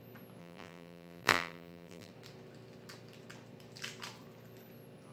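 An eggshell cracked sharply once against the rim of a bowl, followed by a scatter of small crackles and ticks as the shell is broken open over the hand, with a second, softer crack about four seconds in.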